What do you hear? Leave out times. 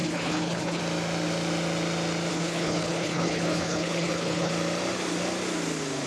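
Pulling tractor's engine running hard under load.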